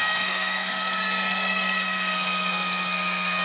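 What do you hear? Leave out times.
Homemade three-phase generator made from a fan motor, spun at about 1000 RPM by a motor while lighting a 35-watt lamp.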